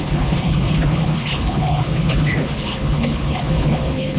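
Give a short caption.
A low, steady motor hum, like an engine running, with faint short high chirps scattered over it.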